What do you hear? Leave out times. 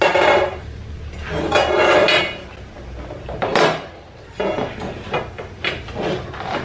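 White metal tubes of an IKEA clothes rack clattering and clinking against each other and the floor while the rack is being put together: a few sharp ringing knocks.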